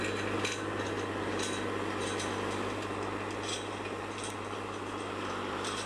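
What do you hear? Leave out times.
Massey Ferguson 6480's six-cylinder diesel engine running steadily under load while pulling a subsoiler through dry ground.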